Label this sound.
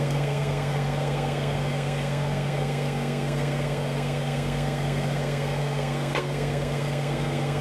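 excavator engine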